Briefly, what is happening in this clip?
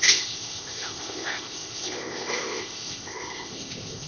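French bulldogs, an adult and a puppy, making small playful growls and grunts as they tussle.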